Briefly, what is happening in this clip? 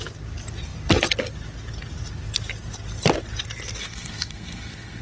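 Pea pods being snapped off the vines by hand: a few short, sharp snaps.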